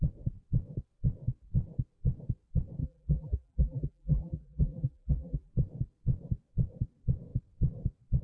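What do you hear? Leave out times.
A man's heartbeat: a steady, regular rhythm of soft low thumps.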